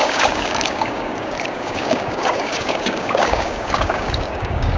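Water splashing in a shallow, stony river as a hooked trout is played in close to the angler's feet, with scattered sharp splashes over the river's steady rush. A low rumble builds near the end.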